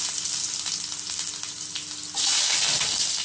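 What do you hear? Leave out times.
Sliced onion dropped into hot oil in a wok, sizzling steadily.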